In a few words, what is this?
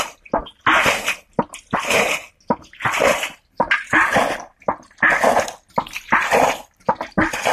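water splashing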